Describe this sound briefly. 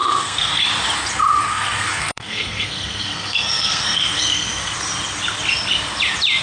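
Several birds chirping and trilling over a faint steady outdoor hiss, with short high calls and a few brief lower whistled notes.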